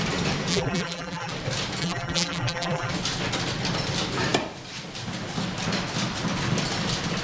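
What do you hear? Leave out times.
Belt-driven metal lathe running off an overhead line shaft, with a steady clattering rattle of belts, pulleys and gears.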